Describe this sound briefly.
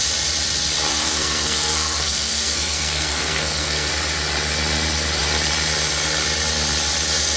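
High-pressure water jet from a pressure washer's telescopic lance spraying onto roof tiles: a steady hiss over the pressure washer's steady low hum.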